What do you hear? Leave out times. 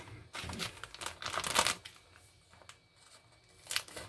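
Clear plastic packaging of a cross stitch kit crinkling and rustling as it is handled and opened, in irregular crackles.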